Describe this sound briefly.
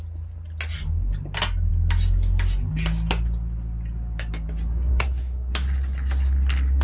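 Eating at a table: repeated short clicks of spoons and fingers on steel plates and bowls.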